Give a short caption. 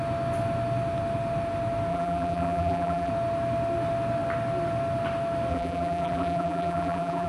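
A steady machine hum: one constant high tone held without change over an even low rumble, with a few faint clicks.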